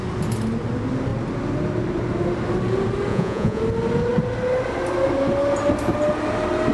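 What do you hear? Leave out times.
Konstal 13N tram, a Tatra T1-type car, heard from inside the passenger car as it pulls away: the electric traction drive whines, rising steadily in pitch as the car gathers speed.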